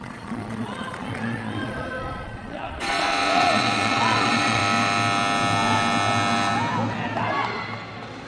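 Futsal timekeeper's buzzer sounding one long steady tone for about three and a half seconds, starting about two and a half seconds in, to signal a team time-out. Voices of players and staff sound around it.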